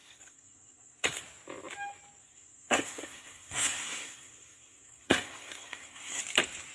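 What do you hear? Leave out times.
A long pole-mounted harvesting sickle chopping at an oil palm's frond bases and fruit bunches.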